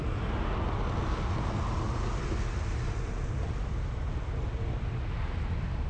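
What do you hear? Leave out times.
Wind buffeting the microphone of a camera on a moving bicycle, a steady low rumble.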